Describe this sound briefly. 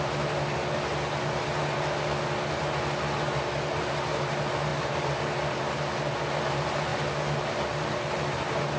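Packard 99319 single-speed 1/5 hp electric motor running at about 1050 rpm, spinning a 20-inch four-blade propeller. It makes a steady low hum with a constant rush of air from the blades.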